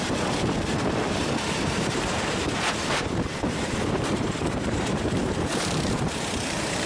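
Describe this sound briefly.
Onboard sound of a Sodi endurance kart's engine running at racing speed, mixed with heavy wind buffeting on the microphone.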